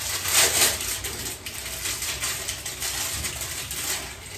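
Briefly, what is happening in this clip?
Crinkling and tearing of small plastic instant-noodle seasoning sachets being opened and squeezed out, with sharp crackles.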